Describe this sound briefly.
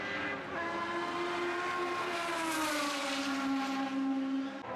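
Racing car engines at speed, their pitch climbing and falling repeatedly through gear changes and passes.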